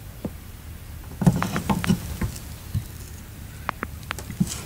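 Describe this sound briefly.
Kitchen knife cutting raw potato into chunks.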